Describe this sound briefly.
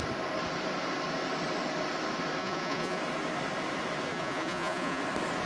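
Steady, even background hiss.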